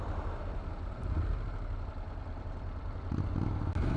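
Motorcycle engine running with a low rumble while riding. Near the end the engine note becomes louder and clearer, a steady hum.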